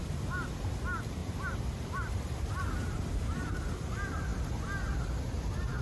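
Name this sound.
bird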